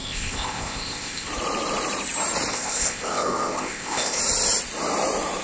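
A man breathing heavily in and out close to the microphone, a soft hissing breath a little under once a second, while he lifts a carp in a weigh sling onto a hanging scale.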